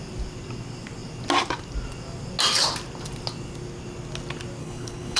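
Spatula scraping and knocking against a wok and plate as cooked chicken is scooped out and served: three short clatters, the middle one longest and loudest.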